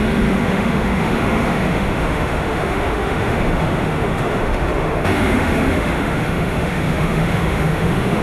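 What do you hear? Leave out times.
Typhoon-strength wind and driving rain: a continuous rush of noise.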